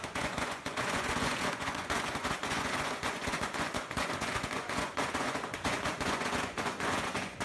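A long string of firecrackers going off in loud, rapid, continuous bangs.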